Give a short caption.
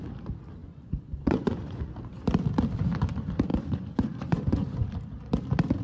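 Aerial fireworks bursting in quick, irregular succession: dozens of sharp bangs over a low rumble.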